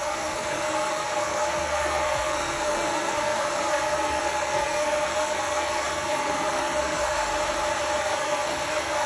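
A motor running with a steady hum that holds several even tones over a hiss; at the very end it begins to wind down, its pitch sliding lower as it slows.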